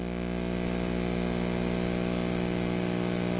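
Steady electrical mains hum with a stack of evenly spaced overtones and a light hiss, picked up in the recording's audio chain.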